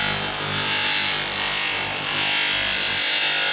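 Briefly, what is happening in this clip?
Byfo spiral duct forming machine running, rolling metal strip into spiral-seamed duct.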